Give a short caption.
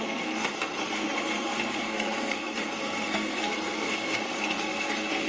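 Inalsa mixer grinder running steadily with a high motor whine, blending chopped mango, dates, soaked nuts and oats with a little water in its steel jar.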